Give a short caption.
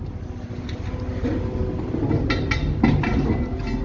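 Steady rumble of a fishing boat's engine with wind noise as the longline is hauled.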